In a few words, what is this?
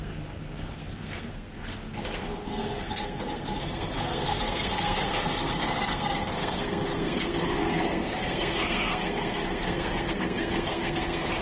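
grill skewers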